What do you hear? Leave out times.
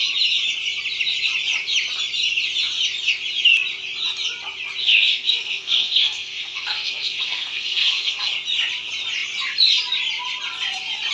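A flock of 32-day-old Australorp chicks peeping continuously, a dense chorus of short high calls.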